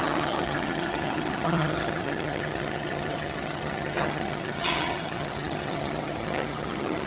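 A steady engine hum, as of a vehicle idling, with one sharp knock about four seconds in.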